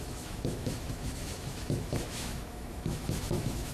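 A pen writing on a whiteboard: irregular light taps as the tip meets the board, with a short scratchy stroke about halfway through.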